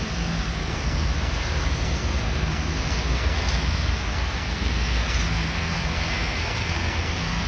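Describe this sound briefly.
Steady low rumble and hiss of outdoor background noise.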